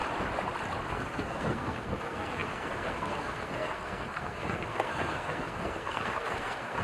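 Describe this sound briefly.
Lake water rushing and splashing past the hull of a Reynolds 21 catamaran under sail, a steady wash of noise.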